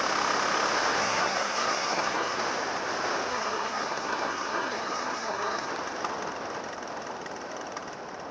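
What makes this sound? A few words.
motorcycle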